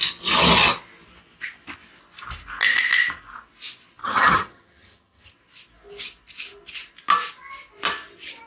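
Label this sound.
file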